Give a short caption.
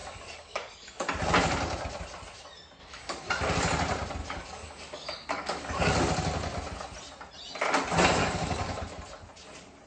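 Victa Turbo Disc two-stroke lawnmower engine being pull-started.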